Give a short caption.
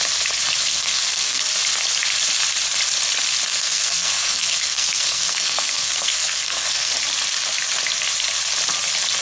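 Fish pieces frying in hot oil in a wok: a steady loud sizzle with many small crackles.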